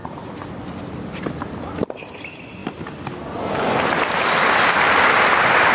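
A few sharp pocks of rackets striking a tennis ball during a rally, then crowd applause swelling up about three seconds in as the point ends and holding loud.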